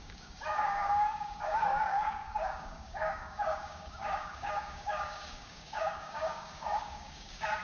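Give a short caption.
A pack of beagles bay on a rabbit's trail.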